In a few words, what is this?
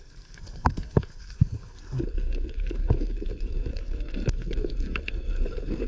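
water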